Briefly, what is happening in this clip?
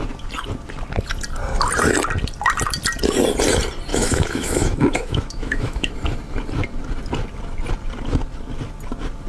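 A person biting and chewing slushy ice: a run of irregular crunching bites and chewing, with the crackle of ice breaking in the mouth.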